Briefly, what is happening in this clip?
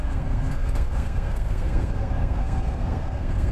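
Onboard sound of a VDL SB200 Wright Pulsar 2 single-deck bus under way: the diesel engine's steady drone over road rumble.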